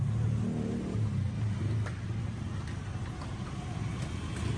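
A motor vehicle's engine running close by and revving, strongest in the first second or so and then easing off. A few light clinks of utensils on plates about two seconds in and near the end.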